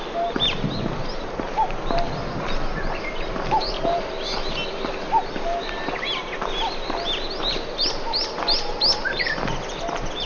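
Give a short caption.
A bird singing phrases of quick, high notes that each slur downward.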